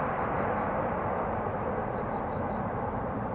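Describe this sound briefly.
Jet engine noise of a twin-engined Airbus A330-200 airliner on final approach: a steady rushing sound that slowly fades as the plane draws away toward the runway.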